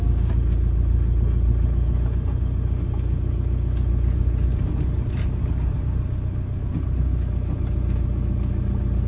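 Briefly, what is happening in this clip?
Camper van's engine running as the van is driven slowly a short distance, a steady low rumble.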